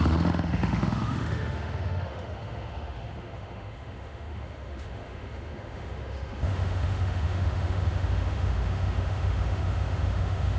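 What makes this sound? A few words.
truck engine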